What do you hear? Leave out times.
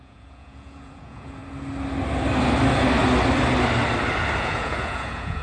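JR Central 311 series electric train passing at speed over a level crossing.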